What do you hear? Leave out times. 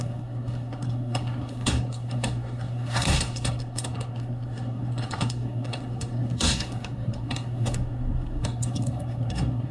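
Irregular small metallic clicks, taps and scrapes of hand tools working the bent retaining clips off the underside of a Toastmaster Model 1B9 toaster, with a handful of sharper clinks scattered through.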